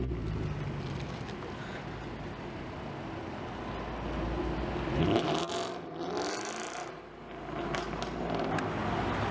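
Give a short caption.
Mercedes-Benz C63 AMG's naturally aspirated 6.2-litre V8, loud, revved and accelerating in a series of rising and falling surges.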